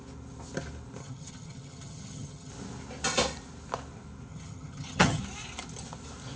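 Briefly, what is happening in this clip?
A few light knocks and thumps of things being handled on a desk.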